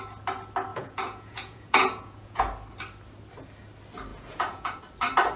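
Sharp metallic clicks and clinks, some with a brief ring, in a quick run, a pause, then a second cluster: rack-mount hardware being handled as a router is fitted to the metal rails of an open-frame rack.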